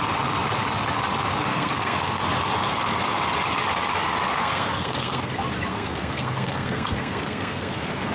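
Small wheeled rover driving over wet concrete, its sound growing louder as it comes closer and stopping about five seconds in. Steady rain pattering and dripping runs underneath.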